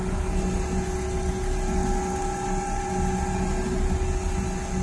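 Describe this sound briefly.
CNC rotary-head quilting sewing machine running: a steady high whine from its drives and stitching head.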